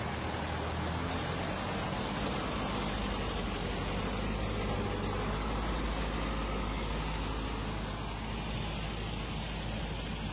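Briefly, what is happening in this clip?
A large diesel truck's engine runs with a low, steady drone as the truck creeps past close by, over a steady hiss.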